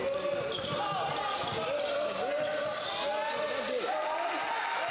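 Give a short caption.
Basketball game sound in a gym: overlapping, unintelligible voices of players and spectators, with the ball bouncing on the hardwood court.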